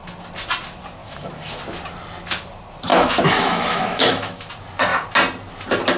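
Steel adjustable wrench clinking and knocking against a washing machine's transit bolt and the plastic collar around it, with scattered short knocks, the loudest about three seconds in. The bolt is hard to reach and turn.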